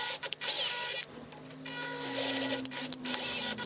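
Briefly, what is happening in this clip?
Metal-on-metal scraping as a hand tool works the edges of a small machined steel collar held in a bench vise.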